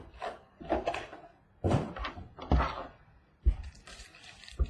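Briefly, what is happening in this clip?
Plastic wrap and foil trading-card packs crinkling and tearing as a sealed card box is opened and its packs taken out and handled. The sound comes as a string of short rustles.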